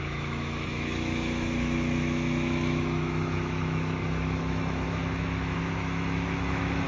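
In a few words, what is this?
boat engine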